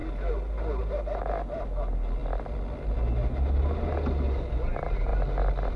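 Car driving, heard from inside the cabin: a steady low engine and road rumble, with a voice talking over it.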